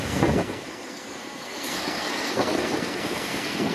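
Low, steady outdoor rumble with no voices, swelling briefly about half a second in and rising again after two and a half seconds.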